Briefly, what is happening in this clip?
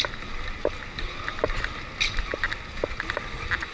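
Mountain bike ridden over a dirt singletrack trail.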